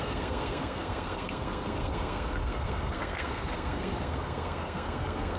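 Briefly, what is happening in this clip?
Wind on the microphone.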